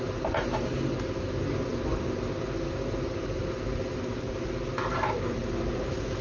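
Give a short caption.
Crushed garlic and onion sizzling gently in butter in a frying pan.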